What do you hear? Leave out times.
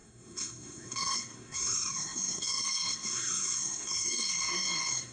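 A squeaky dog toy squeaked repeatedly in a Yorkshire terrier's mouth as it chews.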